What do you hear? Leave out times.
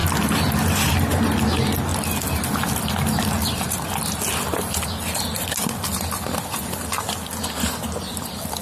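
Doberman pinscher eating from a stainless steel bowl of rice and chicken: wet chewing and mouthing with scattered sharp clicks.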